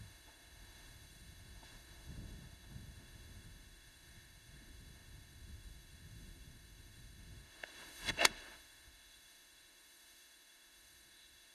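A golf iron strikes a ball off fairway turf: one sharp crack a little past halfway. Before it there is a low rumble of wind on the microphone that fades after the shot.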